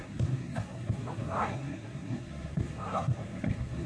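A football being struck and bouncing on artificial turf: about six dull thuds, in two clusters, with short calls from voices in between.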